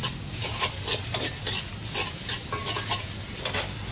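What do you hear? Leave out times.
Metal wok spatula scraping and clanking against a wok as egg and wide rice noodles for pad see ew are stir-fried, with many short scrapes over steady sizzling. Under it runs the steady low rumble of a high gas flame.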